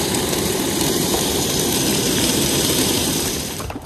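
Steady sizzling hiss from food cooking on a camp stove, where fish have been deep-fried, dropping away sharply near the end.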